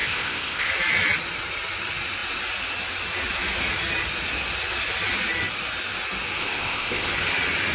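Handheld electric angle grinder running against steel rebar. It gives a steady hiss-like whine, with about five spells of a sharper high-pitched grinding as the disc bites the bar.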